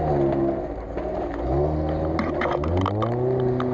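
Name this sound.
car engine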